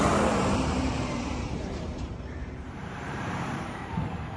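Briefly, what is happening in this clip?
Mack MRU refuse truck with a McNeilus ZR automated side loader.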